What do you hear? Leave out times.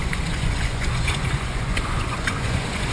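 Water lapping and splashing around a sit-on-top kayak as it is paddled, with small drips and ticks and a low rumble of wind on the microphone.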